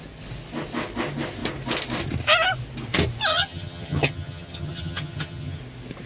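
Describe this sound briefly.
Clicks and scratches of hand tools being handled on a work table: a plastic set square, a pen and a craft knife moved about on balsa sheet.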